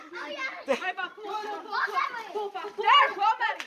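Children's voices chattering and calling out over one another, with no clear words, and a sharp short knock about a second in.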